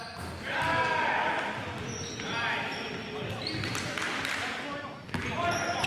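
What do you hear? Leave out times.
Live sound of an indoor basketball game: a ball bouncing on the hardwood court and sneakers squeaking, with players' indistinct voices ringing in the large gym hall.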